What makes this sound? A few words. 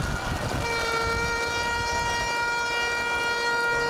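horn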